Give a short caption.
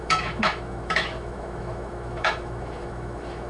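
A utensil scraping and clinking against a cast iron skillet as sliced carrots are stirred in melted butter, giving about eight sharp, irregular clicks.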